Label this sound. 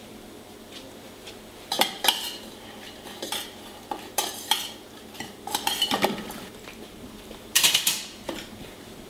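dishes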